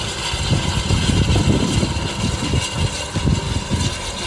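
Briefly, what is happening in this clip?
Small steam tank locomotive working past with a train of vintage carriages.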